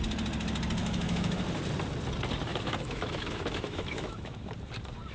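Hummer H2's V8 engine running under load as it tows a loaded trailer, with a steady ticking from the engine.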